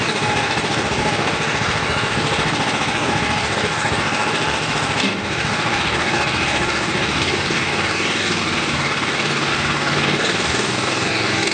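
Gas engine of a Woodland Mills HM130 Max portable bandsaw mill running steadily, with a single sharp knock about four and a half seconds in.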